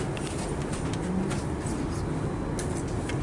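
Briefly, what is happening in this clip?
Interior noise of a Hess Swisstrolley 3 trolleybus: a steady low hum and rumble, with a few light rattles and clicks.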